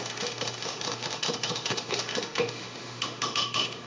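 Wire whisk beating a thin sauce in a glass Pyrex measuring cup: rapid light clicking as the wires strike the glass, with a few louder, ringing taps about three seconds in.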